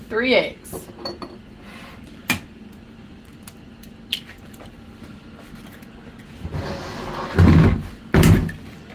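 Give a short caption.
Eggs being knocked against the rim of a ceramic mixing bowl and cracked open: scattered sharp clicks and knocks.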